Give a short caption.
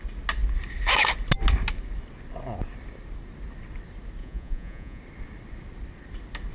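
Brushing and rustling noise close to a head-mounted action camera as the player shifts behind cover.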